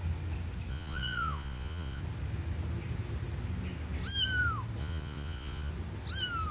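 Kitten meowing three times, high calls that each fall in pitch, over a steady low hum.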